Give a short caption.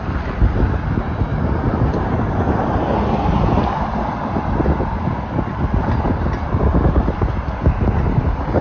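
Wind buffeting the microphone during a bicycle ride, with road traffic going by.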